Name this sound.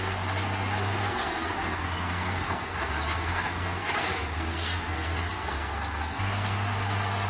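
bulldozer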